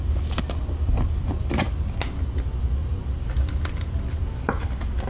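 Trading cards and clear plastic card sleeves being handled: scattered soft clicks and light rustles, the sharpest tick about four and a half seconds in.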